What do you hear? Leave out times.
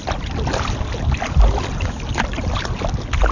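Kayak paddle blades dipping and splashing in the water, stroke after stroke, over a low wind rumble on the microphone.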